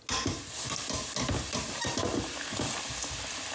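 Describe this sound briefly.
Flour-coated chicken wings dropped into hot oil in an electric deep fryer.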